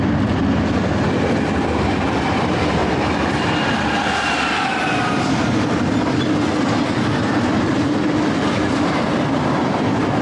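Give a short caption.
BNSF double-stack intermodal train led by three GE ES44 diesel locomotives, approaching and passing.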